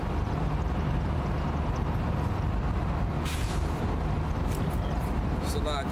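Low, steady rumble of street traffic, with a short hiss of air brakes about three and a half seconds in.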